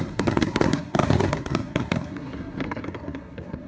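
Finale barrage of aerial firework shells bursting in rapid, overlapping bangs. About halfway through the bangs thin out and die away into a few scattered faint pops.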